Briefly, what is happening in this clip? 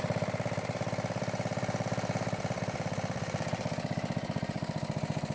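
Craftsman Yard Bug's 10 hp Briggs & Stratton engine running steadily just after starting, on a newly fitted aftermarket replacement carburetor.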